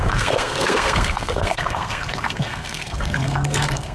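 Footsteps splashing and squelching through shallow water and mud in a flooded rice paddy, irregular, with the loudest splash about a second in.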